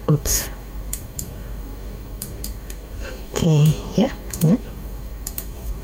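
Scattered computer keyboard keystrokes and clicks, a few every second and fairly quiet, with a brief murmured voice about three and a half seconds in.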